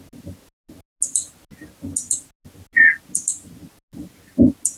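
Computer mouse button clicked four times, each a quick press-and-release pair, about a second apart, as points are picked for a dimension. A single low thump comes near the end.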